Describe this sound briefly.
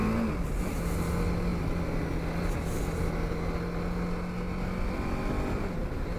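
TVS Apache RR 310's single-cylinder engine pulling the bike up through the gears, its note climbing and dropping at two upshifts.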